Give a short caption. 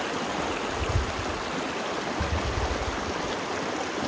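Small mountain creek running steadily over a rocky bed in an even rush.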